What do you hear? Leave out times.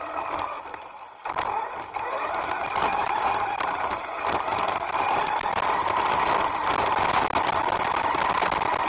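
Electric motors of an FPV model running at steady throttle with a high, even whine.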